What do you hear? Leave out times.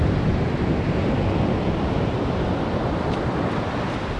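Ocean surf breaking and washing up the beach, with wind rumbling on the microphone.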